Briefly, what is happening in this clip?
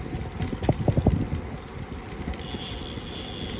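Road and wind noise from riding a Buddy P40 along a city street: a steady low rumble with sharp knocks from bumps in the pavement.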